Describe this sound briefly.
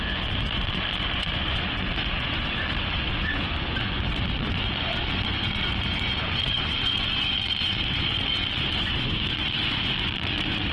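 Class 66 diesel locomotive's EMD two-stroke V12 thrashing under power as it hauls a coal train past.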